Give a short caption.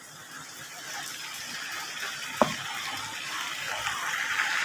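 Pieces of small tongkol fish frying in hot oil in a wok.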